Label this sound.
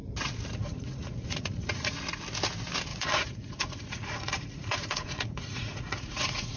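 plastic wrap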